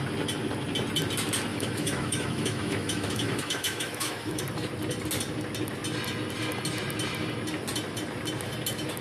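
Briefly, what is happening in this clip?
ZP-9B rotary tablet press running.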